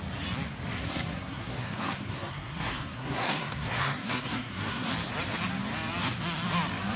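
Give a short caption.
Several off-road dirt bike engines revving as riders pass, rising and falling in pitch as they accelerate and shift, with engines overlapping.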